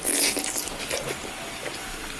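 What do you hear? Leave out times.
Close-up chewing and crunching of a crispy Yorkshire pudding, with scattered sharp crackles and wet mouth clicks.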